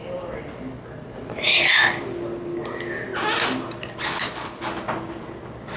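A girl's soft whispering and breathy voice sounds, two short hissy bursts, with a sharp click about four and a half seconds in.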